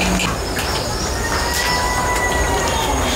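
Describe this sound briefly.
Outdoor ambience.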